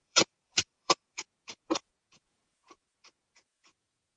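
Kitchen knife chopping fennel on a plastic cutting board: a steady run of short knocks, about three a second, strongest in the first two seconds and fainter after.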